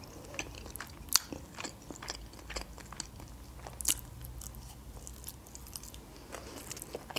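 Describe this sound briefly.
A person biting into and chewing a mouthful of baked sushi pizza roll close to a microphone, with irregular sharp clicks from the mouth and food throughout.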